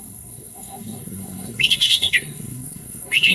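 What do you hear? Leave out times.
Oriental magpie-robin singing.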